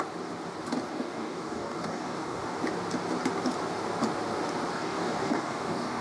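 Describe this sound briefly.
Knife tip working in the screw heads of a plastic pull-cord ceiling switch, turning the screws out: a few sharp metal clicks over a steady hiss that slowly grows louder.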